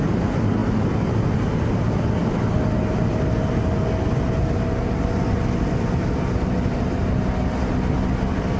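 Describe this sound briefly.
Ducati Scrambler Sixty2's 399 cc L-twin engine running at a steady cruise through a road tunnel, heard from the rider's position under a steady rush of wind and road noise. The engine is new and still being run in.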